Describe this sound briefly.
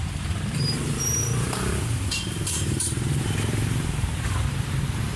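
Steady low rumble of motor vehicle engines running.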